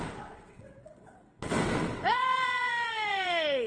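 Diwali firecrackers going off: a sharp bang right at the start that dies away over about a second, and a second loud burst of noise about one and a half seconds in. A loud, long tone then falls steadily in pitch for nearly two seconds.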